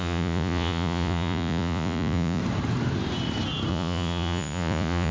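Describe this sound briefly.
Steady street traffic noise: a continuous low rumble of passing vehicle engines.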